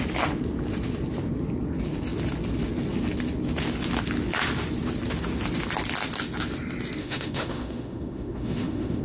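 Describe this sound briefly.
Bubble-wrap packaging being handled and pulled off by hand: crinkling and rustling on and off.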